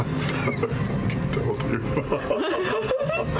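A group of people laughing together at a table, several voices overlapping, growing fuller in the second half.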